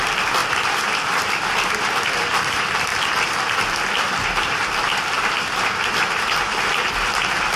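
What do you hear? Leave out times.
A large crowd applauding steadily as an ovation for a speaker who has just finished.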